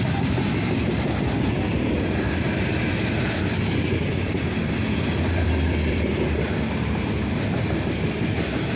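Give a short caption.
Steel gondola freight cars rolling past close by: a steady, loud rumble and clatter of wheels on the rails.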